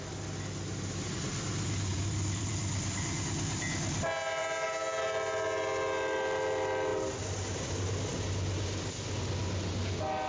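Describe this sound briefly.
Freight train cars rolling by with a steady rumble and clatter of wheels on the rails, while a diesel locomotive's multi-chime air horn sounds four blasts.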